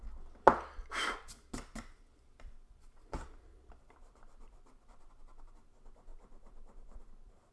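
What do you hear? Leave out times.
Pencil scratching across sketchbook paper during shading.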